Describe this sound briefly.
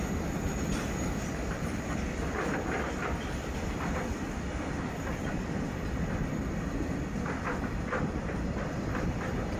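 A pair of diesel locomotives hauling a loaded coal freight train past.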